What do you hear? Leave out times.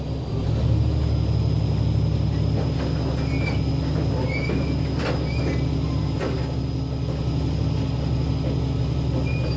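Kenworth T800 diesel engine running steadily as the truck tilts its bed and creeps forward to drop a lumber load, with short squeaks and a few sharp knocks from the sliding load and bed.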